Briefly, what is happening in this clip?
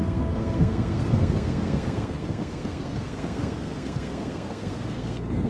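Thunderstorm: steady heavy rain with rolling thunder.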